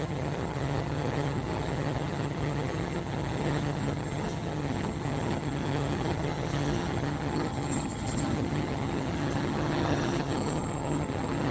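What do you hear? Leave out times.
Alco diesel locomotives rolling past close by, their engines rumbling steadily, with faint high wheel squeal now and then.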